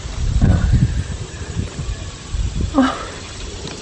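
Uneven low rumbling on the microphone, such as wind or handling of a hand-held camera, with a short faint vocal sound about three seconds in.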